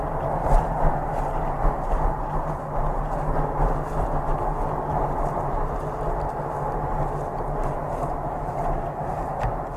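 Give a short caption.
Walking through dry grass, footsteps and clothing rustle, over a steady low rumble.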